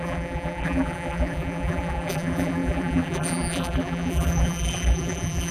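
Okayama Electric Tramway tram heard from inside while running: a steady low rumble of wheels on the rails, with a humming tone that stops about halfway and a couple of knocks. A faint high squeal of the wheels comes in the second half.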